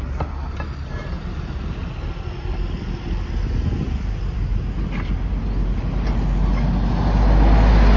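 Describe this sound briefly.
Street traffic, with a heavy road vehicle passing close.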